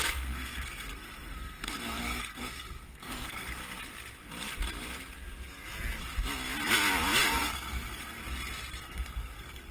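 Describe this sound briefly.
Dirt bike engine revving up and down through the gears under racing load, with three louder bursts of throttle.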